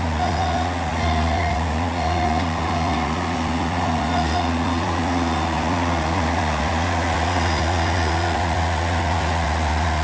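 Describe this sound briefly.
Avant compact articulated loader's engine running steadily as it drives manure forks into a dung heap, with a faint on-and-off whine over the engine note.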